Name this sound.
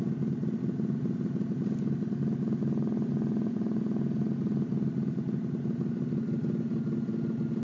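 motorcycle engine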